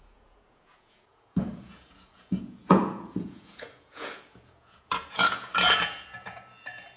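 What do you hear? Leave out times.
Handling sounds: a run of sharp knocks and metallic clinks.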